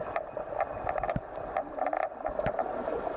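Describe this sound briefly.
Stream water gurgling, heard muffled through a camera held underwater, with frequent knocks and scrapes from the camera being moved against the water and rocks.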